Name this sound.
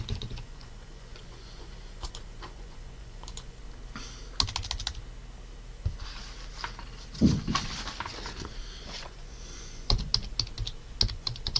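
keyboard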